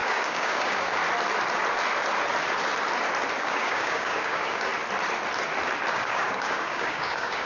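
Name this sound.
applause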